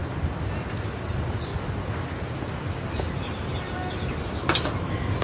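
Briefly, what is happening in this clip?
Three sharp clicks over steady low background noise, among them a hand-held spark lighter being clicked at a gas stove burner.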